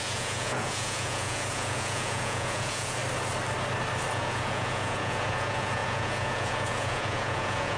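Steady, loud running noise of a fishing vessel's engine and deck machinery with a constant low hum, mixed with the rushing hiss of a fire hose spraying water across the deck.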